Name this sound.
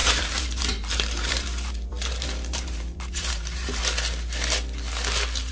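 parchment paper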